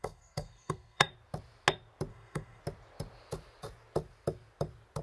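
Stone pestle pounding mustard seeds in a stone mortar: a steady, even run of short knocks, about three a second.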